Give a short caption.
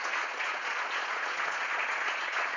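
Audience applauding in a large hall.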